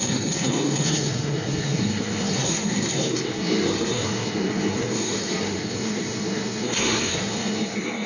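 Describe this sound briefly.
3D CNC wire bending machine running: a steady motor hum with metallic clinks and rattles as the steel wire is fed and bent.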